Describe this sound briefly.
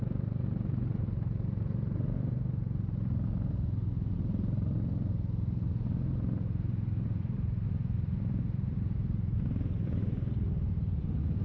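Go-kart engine running steadily, heard from an onboard camera on the kart as it pulls away and rolls along the track at low speed.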